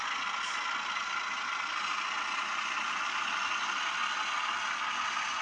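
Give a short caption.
Bowser Alco RS-3 model diesel locomotive's LokSound 5 sound decoder playing a diesel engine running steadily through the model's small speaker, thin and without deep bass, mixed with the whir and rattle of the model running along its track.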